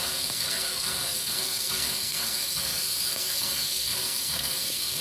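Norfolk & Western J-class No. 611 steam locomotive moving slowly, with a loud, steady hiss of steam venting from its open cylinder cocks.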